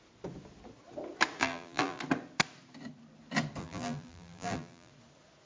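Top cover of a VOGEL manual slide printer being put back on by hand: rubbing and a string of sharp clicks and knocks as it slides down and seats into place, in two bursts.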